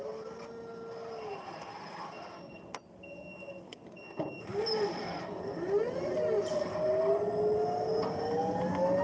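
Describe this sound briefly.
Electric forklift motor whining.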